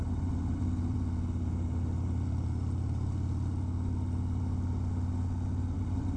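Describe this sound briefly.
1991 Harley-Davidson Dyna Glide Sturgis's Evolution V-twin engine running steadily at a cruising pace, heard from the rider's seat.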